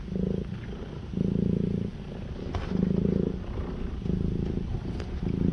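Domestic kitten purring steadily at close range, a low buzzing purr that swells and eases in waves every second or so.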